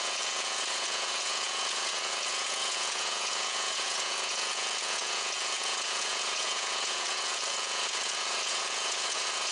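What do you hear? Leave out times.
Tobacco transplanter's small engine running steadily as the machine plants seedlings, a loud, even drone with no change in speed.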